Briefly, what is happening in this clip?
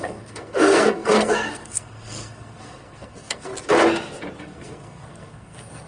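Metal door latch scraping and rubbing against the steel door shell as it is worked out of the cutout in a Jeep Wrangler YJ half door, in several short bursts with pauses between.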